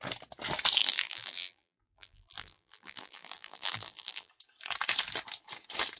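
Foil trading-card pack being torn open and crinkled in the hands: two bouts of sharp crackling with small clicks and rustles between.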